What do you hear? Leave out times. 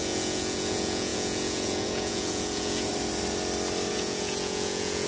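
Gravity-feed paint spray gun hissing as it sprays.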